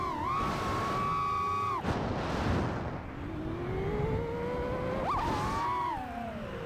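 FPV quadcopter's brushless motors whining, the pitch following the throttle. The whine holds high for about two seconds and cuts off suddenly, then climbs slowly, jumps sharply about five seconds in, and falls away before rising again at the end.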